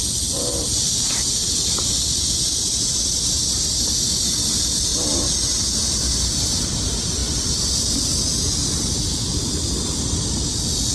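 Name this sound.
cicadas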